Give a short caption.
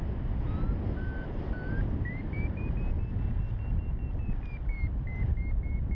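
Wind rushing over the microphone in paragliding flight.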